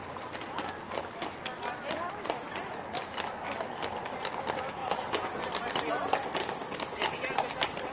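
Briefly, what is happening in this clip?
Horse's hooves clopping on cobblestones as a horse-drawn carriage passes.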